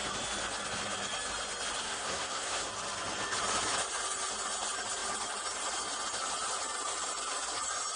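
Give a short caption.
Circular saw running along a clamped guide rail, cutting through a plywood-cored furniture board panel.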